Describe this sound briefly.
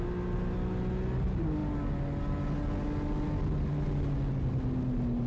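BMW E46 M3's S54 straight-six running hard on track, heard from inside the cabin over wind and tyre noise.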